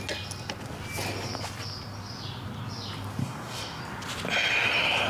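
A few light metal clicks and taps from a hand tool working the retaining wire out of a hydraulic cylinder, with faint bird chirps in the background. A short rushing noise comes near the end.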